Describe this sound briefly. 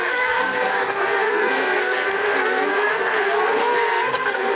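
Several crosscarts with motorcycle engines of up to 600 cc racing at once, their high-revving engines overlapping and rising and falling in pitch as they accelerate and ease off through the corners.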